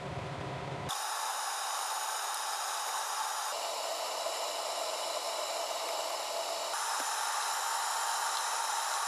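Coca-Cola poured into a hot frying pan of browned chicken wings, then the lidded pan simmering with a steady sizzling, bubbling hiss that changes abruptly a few times.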